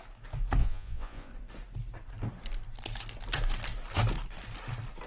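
Foil wrapper of a trading card pack crinkling and tearing as it is pulled open by hand, in irregular crackles that are thickest about two and a half to four seconds in.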